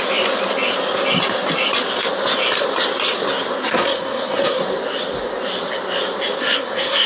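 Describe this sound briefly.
Swarm of honeybees buzzing steadily around opened hives.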